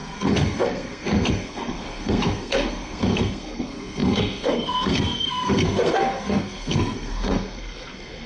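Epson L3210 inkjet printer printing: the print-head carriage shuttles back and forth, with repeated short knocks and rattles as the paper feeds out. The sound stops about seven and a half seconds in.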